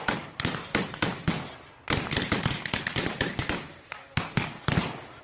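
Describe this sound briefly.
Blank-firing rifles and machine guns in a WWII reenactment firefight.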